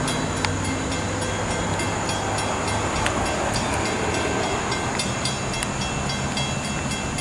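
Long Island Rail Road diesel train's engine running steadily, a low even hum, with a fast regular ticking above it.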